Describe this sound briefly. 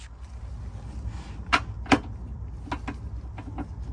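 Light metallic clicks and taps as crossmember nuts and bolts are handled and threaded in by hand.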